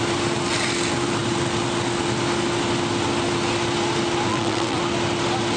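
A fire engine's motor and pump run steadily, a constant drone with a steady whine.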